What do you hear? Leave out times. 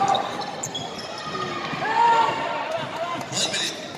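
A basketball being dribbled on a wooden gym floor, its bounces ringing in a large hall, with shouts from players and people on the sidelines.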